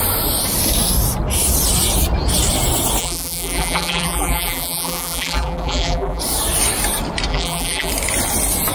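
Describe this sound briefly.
Aerosol spray paint can hissing in repeated bursts, starting and stopping many times as lines are sprayed onto the metal side of a train wagon, over a steady low rumble.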